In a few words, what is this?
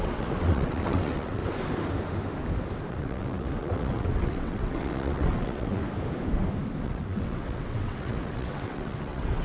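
ocean waves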